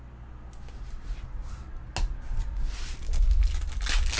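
Trading-card pack wrapper being torn open and crinkled in the hands: scattered rustles, a sharp click about two seconds in, then denser crackling near the end.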